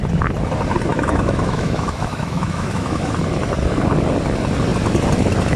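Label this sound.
outboard motor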